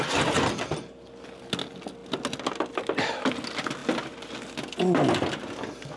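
Irregular small clicks and knocks of broken rock and packed dirt being dug out of a damaged car and dropped, with a short grunt about four and a half seconds in.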